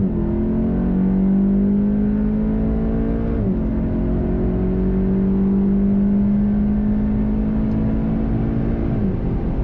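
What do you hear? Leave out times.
Volkswagen Golf 7.5 GTI TCR's turbocharged 2.0-litre four-cylinder engine under hard acceleration, heard onboard.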